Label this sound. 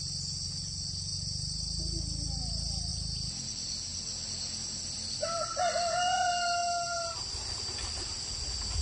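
rooster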